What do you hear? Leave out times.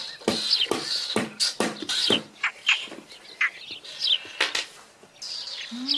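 Plasticine being pressed and patted onto a tabletop by hand: a string of irregular soft knocks, with short high chirps falling in pitch in between.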